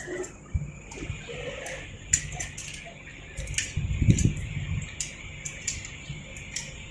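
Rope-access climbing hardware (ascender and carabiners) giving faint scattered clicks and clinks as a rescuer works his way up the rope, with a short low rumble about four seconds in.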